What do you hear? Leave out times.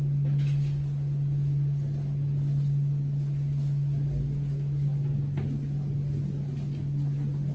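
A steady low hum, one unchanging tone, with a few faint clicks.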